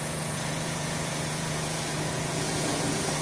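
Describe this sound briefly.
Hot-water pressure washer spraying a truck's body panel: a steady hiss of water over a constant engine hum.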